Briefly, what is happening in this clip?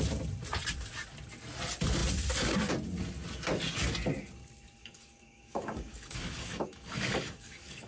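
A longnose gar being landed in a mesh net and handled on the boat deck.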